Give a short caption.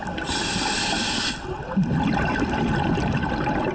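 Scuba diver breathing underwater through a regulator.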